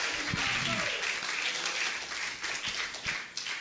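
Church congregation applauding, with faint voices calling out in praise, the clapping gradually dying away toward the end.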